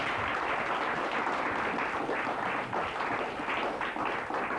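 Studio audience applauding at a steady level, a dense patter of many hands clapping.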